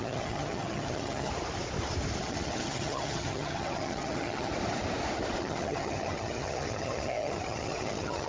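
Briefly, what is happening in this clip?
Ocean surf breaking and washing up the beach in a steady rush, with wind on the microphone.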